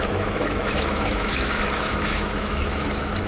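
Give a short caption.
Chicken wings stirred with metal tongs in a pot of frying paste, the tongs clicking a few times against the pot.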